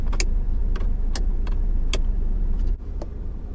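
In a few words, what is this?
car air vent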